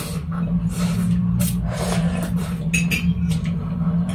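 Close-up eating sounds: spaghetti slurped and chewed, with light clinks of forks on plates, over a steady low hum.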